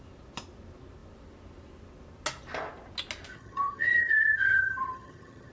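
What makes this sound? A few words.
whistling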